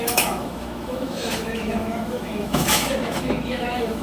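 Metal cans being handled on a kitchen counter: a few sharp metallic clicks and clinks, the loudest near three seconds in.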